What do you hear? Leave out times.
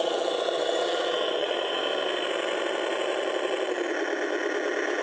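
Simulated truck engine from an RC sound system in a Tamiya KongHead 6x6 model truck.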